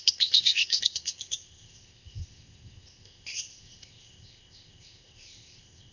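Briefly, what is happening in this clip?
Fischer's lovebird giving a long, rapid, shrill chattering trill, the extended 'ngekek' that fanciers call konslet.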